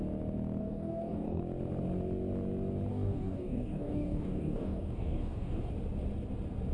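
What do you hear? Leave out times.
Muffler-deleted BMW E39 M5's 4.9-litre V8 under hard acceleration, heard from inside the cabin.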